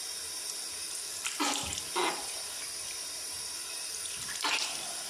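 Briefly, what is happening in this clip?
Tap running steadily into a bathroom sink while a face is washed.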